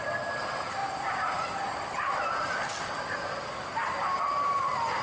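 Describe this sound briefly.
Hunting dogs whining and whimpering.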